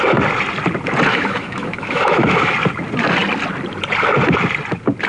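Oars dipping and pulling through water on a rowing boat, a splash and swish about every two seconds with smaller water sounds between strokes.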